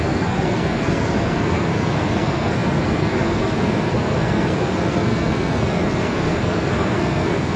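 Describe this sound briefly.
Ocean surf breaking on a sandy beach, many lines of breakers at once: a steady, even wash of noise with no single wave standing out.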